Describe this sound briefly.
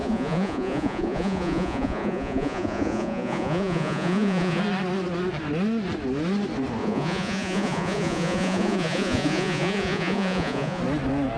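125cc two-stroke motocross bikes racing, their engines revving up and down constantly with throttle changes and gear shifts.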